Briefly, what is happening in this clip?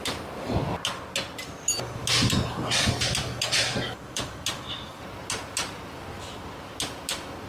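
Hand torque wrench ratcheting in sharp, irregular clicks, some with a brief metallic ring, as bolts are tightened to torque spec, with rustling handling noise in between.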